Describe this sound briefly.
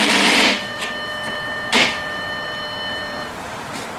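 An Audi S5's front wheels being steered at a standstill.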